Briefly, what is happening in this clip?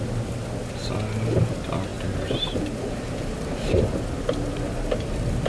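Steady low hum of a car cabin while the car moves slowly, with a few scattered clicks and knocks.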